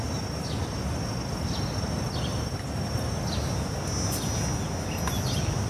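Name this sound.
insect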